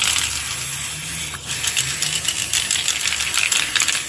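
Aerosol spray paint cans rattling and clicking as they are handled and shaken, over a faint spray hiss.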